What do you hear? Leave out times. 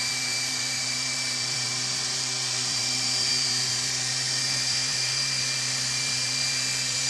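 Small electric radio-controlled helicopter flying.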